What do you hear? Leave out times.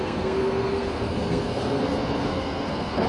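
Kobe Municipal Subway 3000 series train running: the traction motors' whine rises in pitch as the train accelerates out of the station, over steady running noise.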